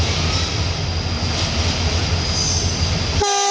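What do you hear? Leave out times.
An approaching train.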